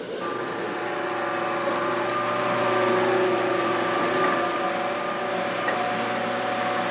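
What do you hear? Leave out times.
Heavy construction machinery running.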